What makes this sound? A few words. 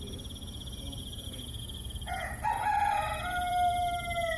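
rooster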